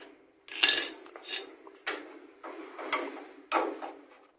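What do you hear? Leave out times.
Nut driver working a nut loose on the copier's sheet-metal frame: a string of short metal clicks and scrapes, about seven.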